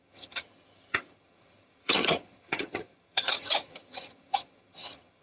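Spiral glass tubes and plastic bases of compact fluorescent bulbs being handled: a string of short, irregular clicks and scrapes as fingers rub the glass coils and the bulbs knock together, the loudest a longer scrape about two seconds in.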